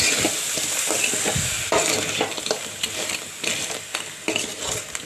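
Crab roast with drumstick pieces being stirred in a metal pan: a utensil scraping and knocking against the pan at irregular intervals over a steady sizzle of frying, growing quieter toward the end. The last stir on the flame, with crushed pepper just added, to dry off the remaining liquid before the dish is done.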